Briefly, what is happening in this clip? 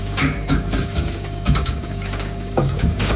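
A wooden pole knocking thick ice off a cold-storage room's ceiling cooler.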